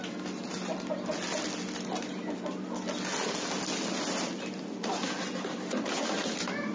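Plastic packaging and mop parts rustling and crinkling as they are handled, in irregular bursts, with the loudest crinkling near the end.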